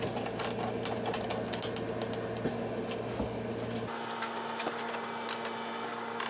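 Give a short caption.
Hand screwdriver driving a screw through a metal brace into a wooden rail: irregular small clicks and ticks of the bit, screw and metal, over a steady low hum.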